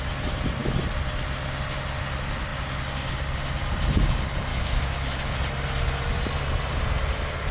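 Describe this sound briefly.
A John Deere 6400 tractor's 4045TL four-cylinder diesel engine runs steadily as the tractor drives across a field towing a rotary mower.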